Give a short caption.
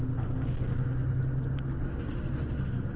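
Mercedes-Benz Citaro city bus engine idling at a standstill, a steady low hum that swells louder a couple of times, with a few brief knocks.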